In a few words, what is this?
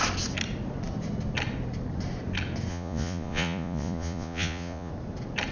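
clock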